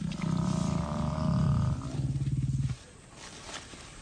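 Lions growling as they attack a Cape buffalo bull: one long, rough, low growl that stops about three seconds in.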